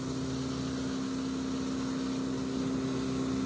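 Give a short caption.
Tipper truck's diesel engine running at raised, steady revs to drive the hydraulic hoist as the body tips and the load of crushed stone slides out.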